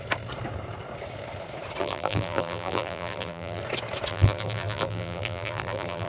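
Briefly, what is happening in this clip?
Thick sauce simmering in an aluminium pot, with scattered pops and clicks, and a metal ladle stirring and knocking against the pot, over a steady low hum.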